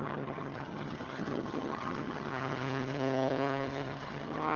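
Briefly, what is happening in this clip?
Extra 330XS aerobatic plane's piston engine and propeller running through a display, the sound swelling and fading as it manoeuvres.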